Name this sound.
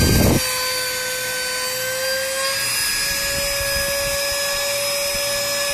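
vacuum cleaner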